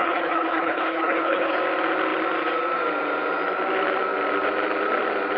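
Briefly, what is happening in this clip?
A DJI Phantom quadcopter's electric motors and propellers whine steadily in flight.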